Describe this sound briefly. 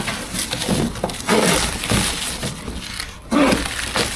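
Cardboard box and packaging being handled and opened: a series of separate rustles and crunches.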